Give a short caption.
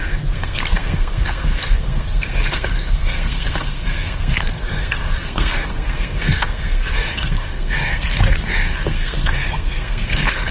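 Kayak paddle strokes.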